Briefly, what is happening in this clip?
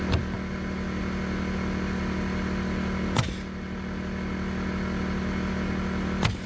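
Pneumatic nail gun driving nails into OSB subfloor sheathing.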